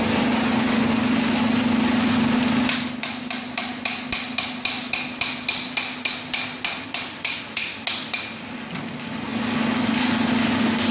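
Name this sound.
core tube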